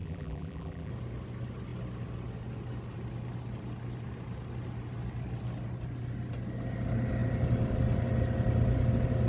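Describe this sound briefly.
1953 Philco-York console air conditioner running and cooling.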